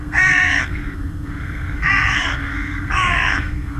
Luttons, UK - crows and rook soundscape ...
Crows and rooks soundscape ... flock flying over then spiralling away ... open lavalier mics on clothes pegs clipped to sandwich box parked on field boundary ... background noise ...
Malton, UK, 2 December 2016